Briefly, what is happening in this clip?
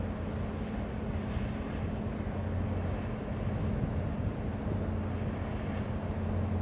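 Steady low drone of a large container ship's engines as it passes close by, two low hum tones over a wash of noise, with some wind noise on the microphone.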